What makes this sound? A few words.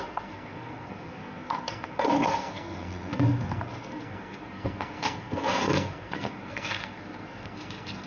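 spoon and bowl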